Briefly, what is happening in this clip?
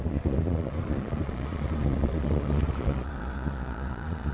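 Caterpillar E120B hydraulic excavator's diesel engine running hard under load as the machine digs soil and swings a full bucket over to a dump truck. The sound is steady throughout.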